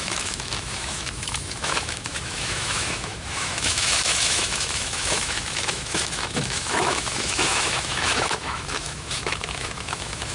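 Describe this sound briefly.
Short-handled shovel scraping and digging into earth, with dry leaf litter rustling and crunching.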